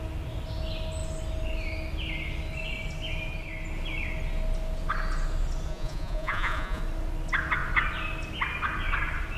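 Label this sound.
turkey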